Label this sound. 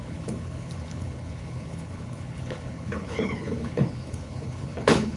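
puppy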